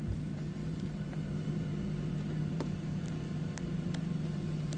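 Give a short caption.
Cabin noise of a Boeing 737-800 taxiing, heard from inside the cabin. Its CFM56 engines give a steady, unchanging hum over a low rumble, with a few light knocks scattered through it.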